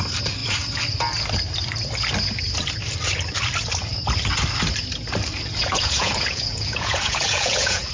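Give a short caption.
Crickets trilling steadily in the background while fruit and vegetables are handled in water: light trickling and sloshing, with scattered small clicks and scrapes as a knife peels fruit.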